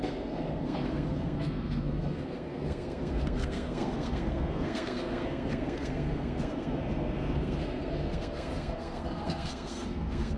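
Steady rumbling hum of a restaurant kitchen's ventilation and equipment, with scattered clinks and clatter.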